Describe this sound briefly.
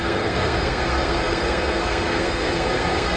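Electric heat gun running steadily, its fan blowing a constant rush of hot air with a steady hum, shrinking heat-shrink tubing over a soldered wire splice.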